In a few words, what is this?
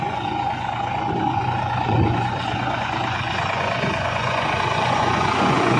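tractor engine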